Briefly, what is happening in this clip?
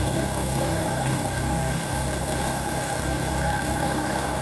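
Model steam engine running steadily.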